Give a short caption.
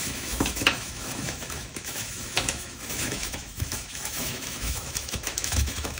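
Soft rustling of cross-stitch fabric being rolled and handled by hand, with a few light taps.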